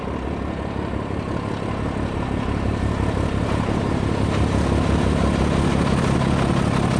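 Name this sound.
freight train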